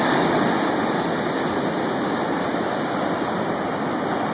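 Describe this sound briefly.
Ocean surf breaking and washing up a sand beach.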